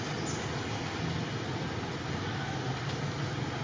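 Steady outdoor background noise with a low rumble, and a few faint, short high chirps near the start.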